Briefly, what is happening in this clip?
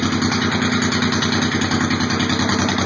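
1984 Honda VT500C's V-twin engine idling steadily, its carburettors freshly re-jetted and the air/fuel mixture screws adjusted.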